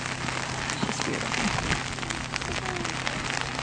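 Steady patter of rain: an even hiss dotted with many small drop ticks.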